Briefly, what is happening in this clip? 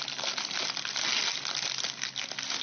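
Clear plastic bags crinkling as hands rummage through a plastic tub of bagged items.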